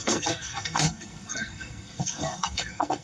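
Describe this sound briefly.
Chickens clucking close by, mixed with several sharp clicks from eating by hand at a plate.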